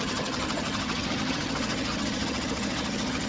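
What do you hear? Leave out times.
Heavy walk-behind tractor (motoblock) engine running steadily under load as its rotary tiller mills the soil.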